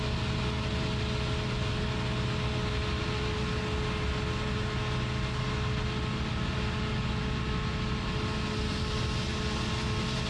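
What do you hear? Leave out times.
Claas Lexion 430 combine harvester running steadily while threshing rapeseed.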